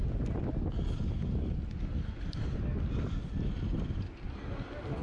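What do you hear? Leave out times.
Wind buffeting the camera microphone.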